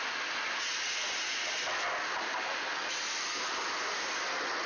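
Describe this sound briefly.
Steady loud sawmill machinery din: chain conveyors carrying boards rattle and clank under a constant mechanical hiss.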